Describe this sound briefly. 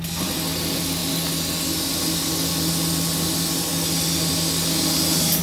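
Industrial sewing machine stitching the side hem of a lined curtain.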